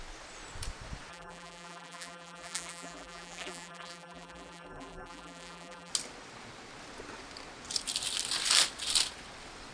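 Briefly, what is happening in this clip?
Steady rush of a forest stream.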